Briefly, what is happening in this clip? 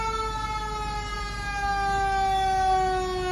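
Fire truck siren.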